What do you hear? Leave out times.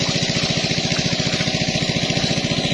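Small engine running steadily at a constant speed, starting abruptly and holding an even level throughout.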